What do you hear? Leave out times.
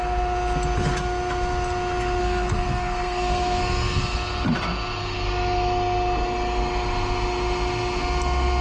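Scrap metal being handled and sorted by hand: scattered knocks and clanks over a steady machine hum.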